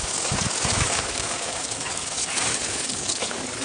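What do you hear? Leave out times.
Water from a garden hose spraying over potted and hanging plants: a steady hiss of spray splashing on the leaves.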